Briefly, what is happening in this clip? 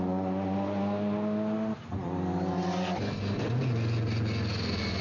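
Mazda RX-7's 20B three-rotor twin-turbo rotary engine running hard on track at a steady high pitch.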